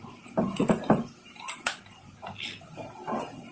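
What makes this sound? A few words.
drill chuck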